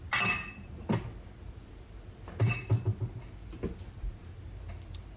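A few sharp knocks and clinks of kitchen items being handled and set down. The loudest comes about two and a half seconds in, followed by a quick run of lighter taps.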